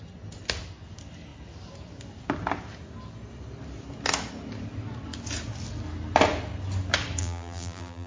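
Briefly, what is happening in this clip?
Hand work on magnet wire and tools.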